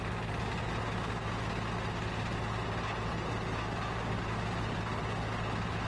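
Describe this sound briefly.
A Powerscreen Chieftain 1700 mobile screening plant running steadily: its diesel engine hums at an even pitch, and conveyors and screen carry and drop sand and gravel.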